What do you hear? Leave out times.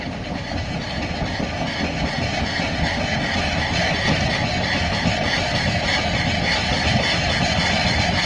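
Duplex steam pump on a Mann steam wagon working to raise the hydraulic tipper body.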